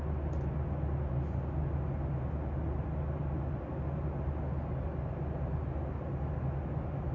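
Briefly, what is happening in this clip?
Steady cabin noise of an airliner in flight: an even, loud low rumble with a rushing hiss above it.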